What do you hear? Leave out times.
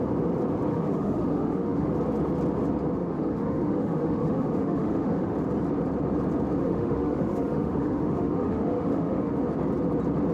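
Steady cabin noise of an Airbus A320-family airliner in cruise, heard from inside the cabin: an even rush of airflow and jet engines with a constant hum, unchanging throughout.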